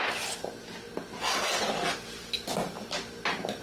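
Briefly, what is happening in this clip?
Chef's knife dicing peeled potatoes on a plastic cutting board: a series of short, irregular knocks of the blade against the board.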